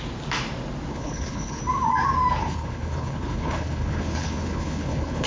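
A Siamese cat gives one short meow about two seconds in, with a couple of faint soft clicks before and after it.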